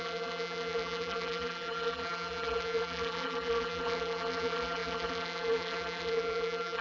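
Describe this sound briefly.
Small fuel-burning engine of a radio-controlled aerobatic model plane running at steady high revs, picked up by a camera on board the plane: a loud, even buzz whose pitch shifts only slightly as the plane flies.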